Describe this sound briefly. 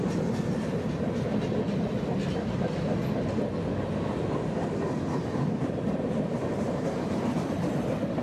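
Freight cars of a passing train, mostly centerbeam flatcars and boxcars, rolling by close at hand: a steady rumble of steel wheels with clickety-clack over the rail joints.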